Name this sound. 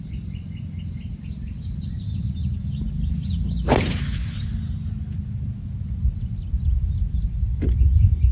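golf club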